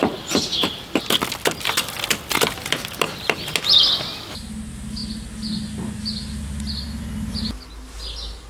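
Rapid hand-hammer blows, three to four a second, struck at the mortar and stone along the base of a slate rubble wall, with a bird chirping repeatedly. A little over three and a half seconds in, the hammering stops and a low steady hum takes over while the chirping goes on.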